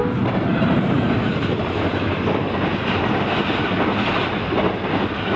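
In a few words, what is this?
passenger train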